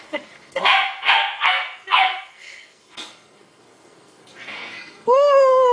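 Bouvier des Flandres puppy yapping, four quick high barks in the first couple of seconds. Later comes one long, loud wail that falls in pitch and lasts over a second.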